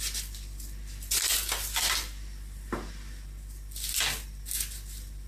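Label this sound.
paper sachet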